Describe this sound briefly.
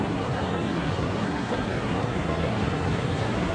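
Steady rush of surf washing in the shallows, mixed with wind rumbling on the microphone: a constant hiss with a heavy low rumble and no breaks.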